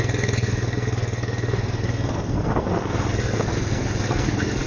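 ATV quad bike engine running at a steady speed, heard from the rider's seat. About two and a half seconds in the sound shifts and the engine's low hum weakens.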